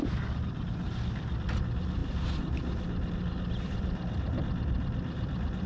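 Steady low rumble of a small boat's motor running, with a few light clicks about a second apart near the start.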